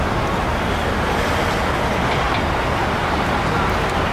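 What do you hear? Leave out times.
City street traffic.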